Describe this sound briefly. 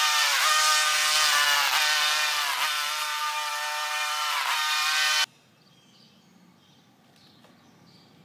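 A small engine running, its pitch dipping and recovering over and over.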